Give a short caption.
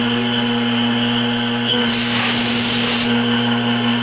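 TorqueCNC 9060 router spindle running steadily with a hum while routing a Corian sheet.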